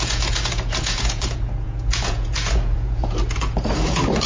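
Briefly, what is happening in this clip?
Manual typewriter being typed on quickly: a run of uneven key clacks over a steady low hum.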